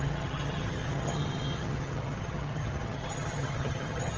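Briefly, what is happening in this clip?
Busy city street traffic heard from a moving vehicle: a steady din of engines and road noise, with horns honking now and then.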